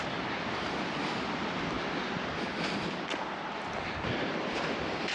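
Steady rushing beach ambience of wind and distant surf, with a few faint clicks.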